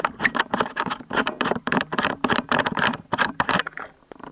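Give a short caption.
Handling noise.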